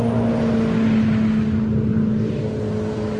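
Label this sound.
jet boat engine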